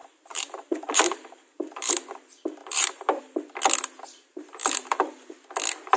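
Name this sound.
torque wrench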